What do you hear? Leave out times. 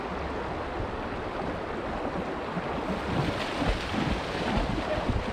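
Fast-flowing river water rushing steadily, with wind buffeting the microphone.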